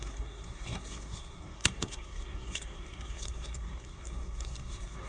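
Hard-boiled eggshells crackling and snapping as several people peel eggs by hand at once: a running patter of small cracks, with a sharper double crack about one and a half seconds in.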